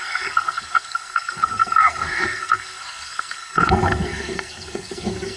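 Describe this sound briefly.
Shallow creek water running and burbling over stones, with a few sharp knocks on top.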